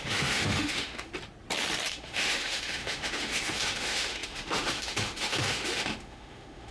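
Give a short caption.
Packs of false eyelashes being handled and put into a cubby: crinkling and rustling of the packaging with a few knocks.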